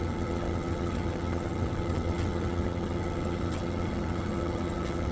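Steady machine hum: a deep low drone with several steady tones above it, unchanging in pitch and level.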